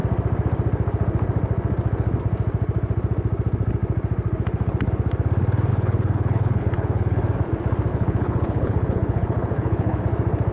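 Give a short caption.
Motorbike engine running steadily on the move, with road and wind noise.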